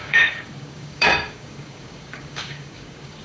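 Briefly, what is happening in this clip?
Eggs cracked one after another on the rim of a glass mixing bowl: about seven sharp taps on glass, each with a brief ring, spread unevenly.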